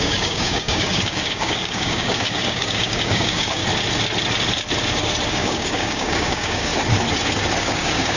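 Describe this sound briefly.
New Holland 6010 tractor's diesel engine running steadily under load, driving a stone picker, with a constant clatter of soil and stones falling onto the machine's slatted metal screen.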